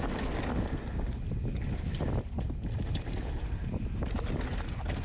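Wind rushing over the microphone of a mountain biker's camera during a fast descent, with the tyres rolling over dirt and loose stones and frequent short rattles and knocks from the bike over bumps.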